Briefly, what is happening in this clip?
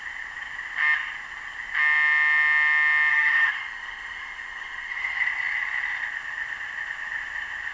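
LokSound Select decoder in an HO-scale Atlas RS-1 model playing its Alco 244 12-cylinder diesel sound set through the model's small speaker.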